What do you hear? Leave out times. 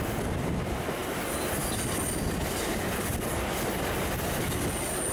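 South Australian Railways 620 class 4-6-2 steam locomotive 621 working hard up a 1 in 45 grade, its chimney exhaust mixed with the carriage wheels running over the rails. It is heard from an open carriage window as a loud, steady rush of noise.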